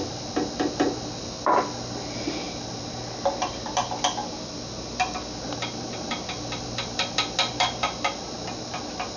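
A thin stick clicking irregularly, several times a second, against the inside of a metal paint can as it is stirred. A single louder knock about two seconds in comes from a drinking glass being set down on a wooden table.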